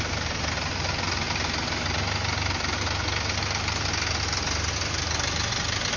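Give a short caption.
Diesel engine of heavy machinery running close by, loud with a strong low rumble.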